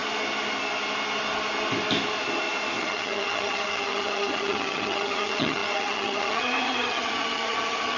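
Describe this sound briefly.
Cordless drill driving the winch of a pedestal tire crane, running steadily as it hoists a truck tire.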